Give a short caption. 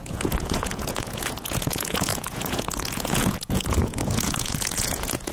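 A plastic bubble-wrap bag being squeezed and crinkled between the fingers, giving a dense crackling with occasional sharper snaps.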